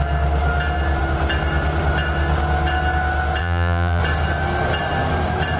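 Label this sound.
diesel locomotive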